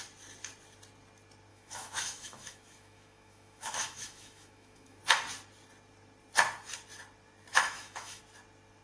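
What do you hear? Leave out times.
Kitchen knife slicing large red chillies on a wooden cutting board.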